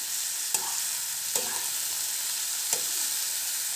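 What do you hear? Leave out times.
Sliced green vegetable stems sizzling as they fry in oil in a non-stick frying pan.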